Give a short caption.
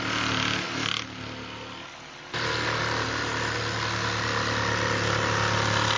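Jigsaw mounted upside down under a work table, its motor running steadily while spruce cladding boards are fed across the blade to cut rounded corners.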